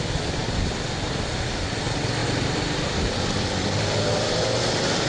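Slow stop-and-go city traffic heard from among queued cars: a steady mix of engines running and road noise, growing a little louder near the end.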